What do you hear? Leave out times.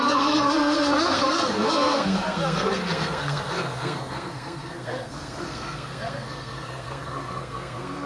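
Mystic C5000-R radio-controlled racing boat running at speed on open water, its motor's high pitch rising and falling in long sweeps with the throttle and as the boat passes.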